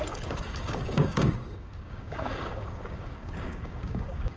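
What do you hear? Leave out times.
Water splashing and sloshing around a kayak, with a few sharp knocks.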